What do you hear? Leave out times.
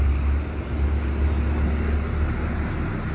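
Heavy diesel trucks and cars passing on the street.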